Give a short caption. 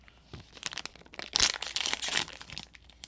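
Wrapper of an individually packaged soft chocolate chip cookie being pulled open and crinkled in the hands.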